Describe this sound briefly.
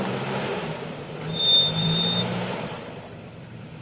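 Nissan Frontier pickup's engine revving in two long pulls as it crawls over rock, easing off in between.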